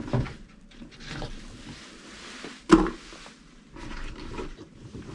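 Diced raw potatoes being tipped off a wooden cutting board into an Instant Pot's stainless-steel inner pot: quiet scraping and handling, with a single knock about three seconds in.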